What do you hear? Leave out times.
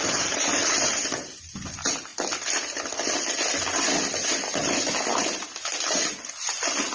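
Dry sand-cement lumps crushed and crumbled between the hands, a gritty crunching that comes in repeated bursts with short pauses between them.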